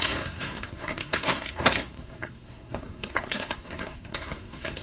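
Plastic tarp crinkling and rustling as it is handled and a brass grommet is pushed through its hole. The crackle is busiest in the first two seconds, then comes in sparser bits.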